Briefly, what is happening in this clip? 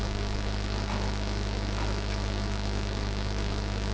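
Steady low electrical mains hum.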